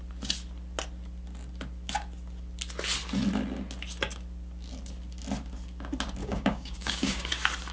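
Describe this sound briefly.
A sheet of printer paper being folded by hand: faint, irregular rustling and crinkling as fingers press and run along the creases.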